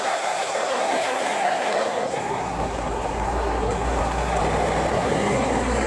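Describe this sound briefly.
Mercedes-Benz G500 off-roader driving through deep snow: a loud rushing noise as it churns the snow, with the engine running under load.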